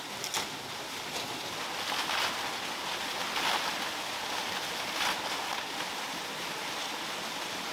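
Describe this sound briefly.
A steady rushing noise like running water.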